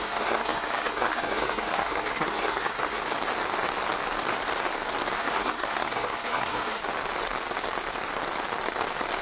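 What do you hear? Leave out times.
Steady rain falling: a dense, even hiss of countless drops, unchanging throughout.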